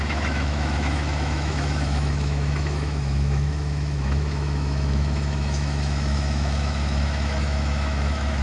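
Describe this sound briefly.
Komatsu D20P bulldozer's diesel engine running steadily under load. Its pitch shifts a few times.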